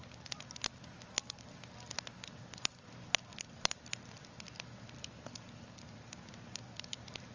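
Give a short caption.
A wood fire crackling.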